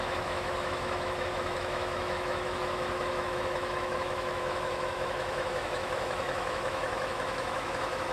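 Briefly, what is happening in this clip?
Scania R730's V8 diesel engine idling steadily.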